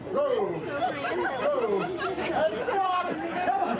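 Several people talking at once: a crowd chattering around a street juggling act.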